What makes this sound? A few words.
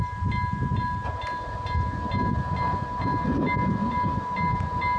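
crossing bell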